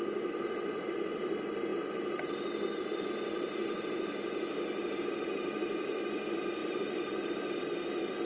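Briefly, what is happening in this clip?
The bed drive of a scratch-built RC rollback tow truck whirring steadily as the tilted bed lowers flat under a loaded model pickup.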